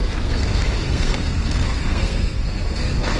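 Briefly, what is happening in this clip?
Wind buffeting a mountain bike's action-camera microphone and knobby tyres rumbling over a dirt trail on a fast descent, with knocks and rattles from the bike over bumps.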